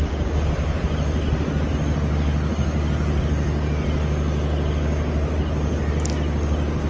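Steady low rumble and hum of outdoor airfield ambience, with a few faint high chirps and a brief high squeak about six and a half seconds in.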